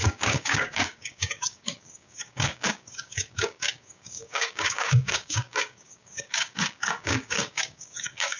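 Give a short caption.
A deck of tarot cards shuffled by hand: rapid runs of card slaps and clicks, broken by short pauses.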